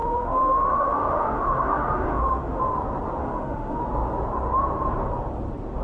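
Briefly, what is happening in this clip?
Wind howling in gusts.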